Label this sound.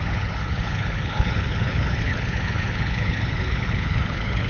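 balloon burner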